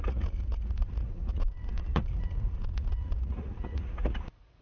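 Loud, steady low road and engine rumble picked up inside a moving car by a dashcam, with a few sharp knocks. It cuts off abruptly about four and a half seconds in.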